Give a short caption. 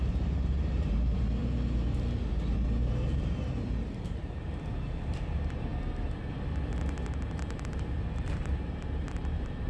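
Ride inside a bus with a Mitsubishi SiC-VVVF electric traction inverter: a steady low rumble of drive and road, over which the inverter's high whine glides up in pitch as the bus speeds up and down as it slows, several times.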